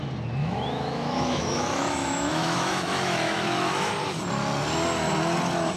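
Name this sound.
buggy engine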